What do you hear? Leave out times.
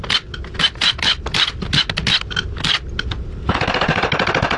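Ratchet wrench clicking in quick strokes with some metal scraping, as the bolts of an excavator final drive cover are backed out. The clicks come in runs.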